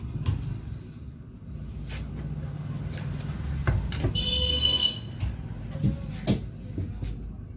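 Wooden tailor's square knocked and set down on a wooden cutting table several times, over a low steady rumble. About four seconds in, a short high beeping tone sounds for under a second.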